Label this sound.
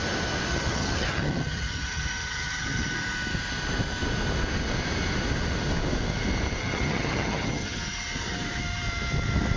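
zip line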